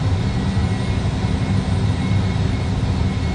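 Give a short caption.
Simulated jet engines at takeoff thrust and the rumble of the takeoff roll, played by an Airbus A320 full-flight simulator: a steady low rumble with a faint high whine.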